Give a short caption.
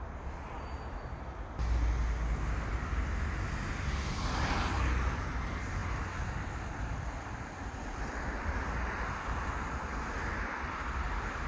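Highway traffic noise: a steady rush of cars and lorries passing below.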